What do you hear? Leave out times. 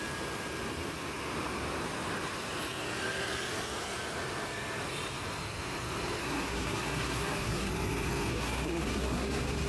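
Busy road traffic: trucks and motorbikes running past.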